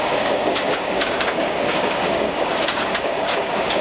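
Diesel railcar running along the track, heard from inside the driver's cab: a steady running noise with irregular sharp clicks of the wheels going over rail joints.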